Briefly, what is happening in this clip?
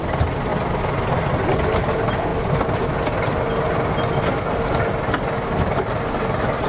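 Soviet T-100 crawler bulldozer's 10.8-litre diesel engine running steadily as the machine crawls forward, with the steel tracks clanking.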